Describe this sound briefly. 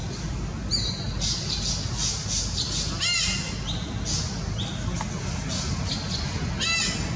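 Animal calls: many short, high chirps.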